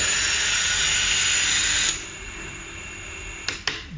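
Brushless motors of a prop-less FPV quadcopter spinning, a steady high whine and hiss that cuts off abruptly about two seconds in. With airmode on and a little throttle, the flight controller sees no lift and keeps driving the motors faster, which is normal on the bench. A few sharp clicks follow near the end.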